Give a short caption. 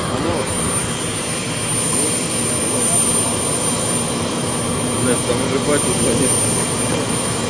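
Steady jet engine noise from a Tu-154 airliner, a continuous even noise without distinct beats.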